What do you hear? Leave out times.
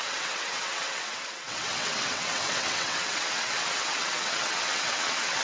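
Heavy downpour of rain falling on the street and buildings: a steady, dense hiss.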